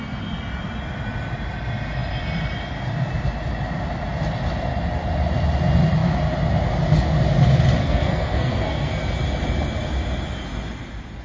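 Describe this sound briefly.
Bombardier M5000 light-rail trams running in: wheels rumbling on the rails with sharp clicks over the track.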